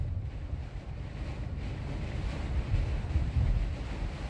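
Heavy storm rain and gusting wind beating on a moving car, heard from inside the cabin: a steady rushing noise over a strong, fluctuating low rumble of wind buffeting and tyres on the flooded road.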